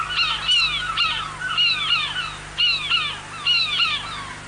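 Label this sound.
bird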